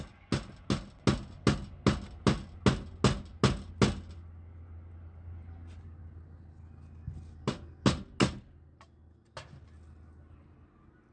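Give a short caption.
Hammer driving nails into a plywood wall panel: a quick, even run of about a dozen blows, growing louder.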